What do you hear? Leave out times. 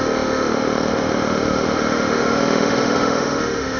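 Lifan 250 four-stroke pit bike engine pulling hard under throttle.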